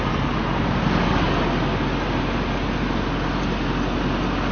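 A faint, steady low engine hum with an even hiss over it, typical of diesel engines idling.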